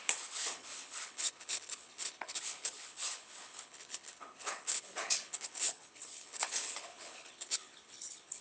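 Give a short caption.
Steel spoon scraping and tapping against a steel pot and a melamine plate while soft, curd-soaked dahi vadas are scooped out, a series of short, irregular scrapes.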